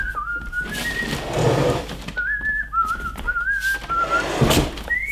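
A whistled tune of short notes that step up and down and glide between them, with rustling of shopping bags twice.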